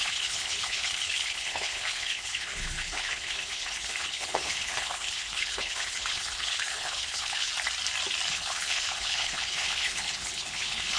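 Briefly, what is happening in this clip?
Fish steaks sizzling steadily in hot oil in a frying pan, with crackles and occasional scrapes of a metal spatula in the pan.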